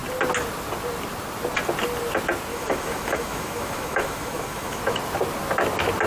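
Irregular sharp plastic clicks and light knocks as a Mercedes-Benz W203 rear door lock and its release cables are handled and fitted inside the bare door shell, about ten in six seconds.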